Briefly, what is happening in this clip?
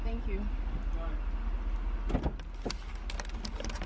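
Car engine idling, a steady low rumble heard inside the cabin, with a few clicks and rustles of plastic packaging being handled.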